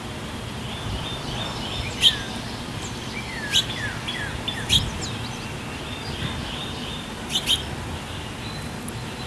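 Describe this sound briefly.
Wild songbirds calling and singing: repeated short, fast runs of high chirping notes, with a few groups of downslurred whistled notes.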